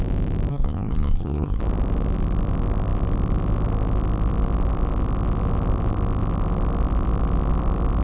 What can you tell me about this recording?
Soundscapes > Other
Deep Evolving Drone Bass
A deep evolving sequence of Bass tones and harmonics, created using several instances of Phase Plant and Pigments, processed further in Reaper. Enjoy~